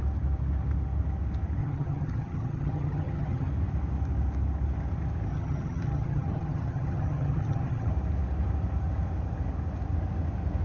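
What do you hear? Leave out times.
Diesel locomotive engine running as it pulls a freight train slowly forward.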